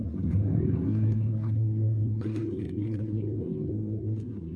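An engine running steadily with a low drone, with a few light knocks over it.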